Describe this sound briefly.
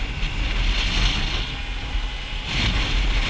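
Motorcycle on the move.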